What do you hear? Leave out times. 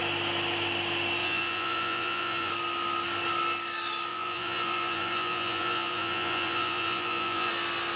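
SawStop table saw running steadily.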